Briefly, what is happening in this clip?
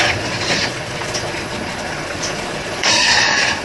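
Metal ladle stirring sauce and vegetables in a wok, scraping and clinking against the pan in three spells of stirring, with a few sharp clinks.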